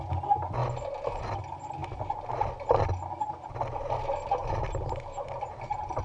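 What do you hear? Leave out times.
Electric-powered Allis-Chalmers Model G tractor running with a basket weeder: a steady whine over a low rumble, with frequent irregular clatter and knocks from the implement working the rows.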